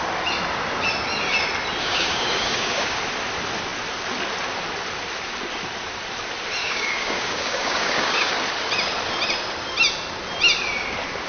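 Short chirping bird calls, several sliding downward in pitch, in one cluster soon after the start and another about two-thirds through; the loudest are two calls close together near the end. Under them runs a steady outdoor hiss.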